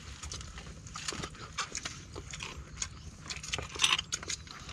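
Eating noises from a group eating with their hands: irregular small clicks and smacks of chewing and fingers picking at rice, fish and sea urchin shells, with a denser run of clicks about four seconds in.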